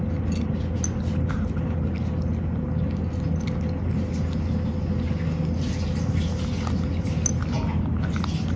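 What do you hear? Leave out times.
Cat crunching dry kibble from a bowl: a steady run of small crisp bites and clicks.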